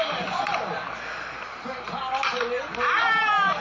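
Voices talking in the background, with two sharp knocks about a second and a half apart and a louder, rising voice near the end.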